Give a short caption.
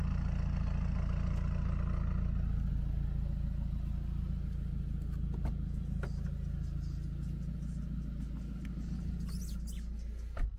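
Subaru WRX turbocharged flat-four with an aftermarket cat-back exhaust and downpipe running at a steady low speed.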